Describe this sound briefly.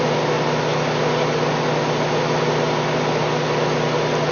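A small electric fan running steadily, giving an even hiss over a constant low hum.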